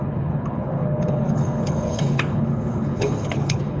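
Light, sharp metal clicks and taps as the oil dipstick on a Ford Powermaster 841 tractor engine is handled while the oil level is checked, over a steady low hum.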